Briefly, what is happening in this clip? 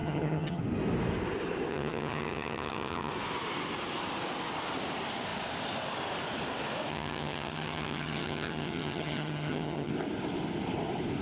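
Military jet aircraft engines running loud as jets climb out and pass overhead in formation.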